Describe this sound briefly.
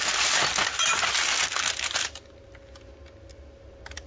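Plastic bags crinkling and loose metal hardware clinking as a hand rummages through a bin of parts.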